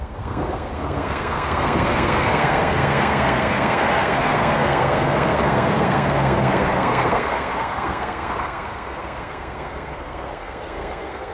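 Six-car Irish Rail 22000 class InterCity diesel multiple unit passing close by: the drone of its diesel engines under the rumble of wheels on the rails. It builds up over about two seconds, stays loud for several seconds, then fades as the train draws away.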